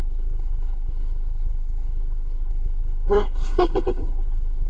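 Car engine idling, a steady low hum heard from inside the car's cabin.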